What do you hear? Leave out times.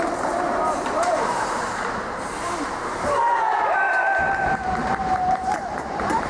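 Indoor ice rink during a hockey game: indistinct voices of players and onlookers echoing in the hall.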